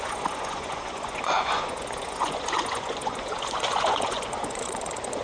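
A hooked fish splashing at the water's surface as it is drawn toward a landing net, a few short irregular splashes over a steady rushing background.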